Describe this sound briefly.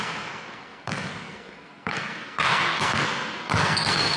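Basketballs bouncing on a hardwood gym floor.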